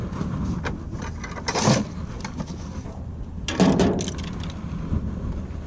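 Wind rumbling on a camera microphone, with two louder scraping, knocking handling noises about two and four seconds in as fishing rods are lifted from against the side of a pickup truck.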